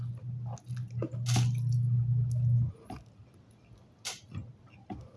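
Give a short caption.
Close-up chewing and crunching of fried tilapia and rice eaten by hand, with wet mouth clicks and smacks.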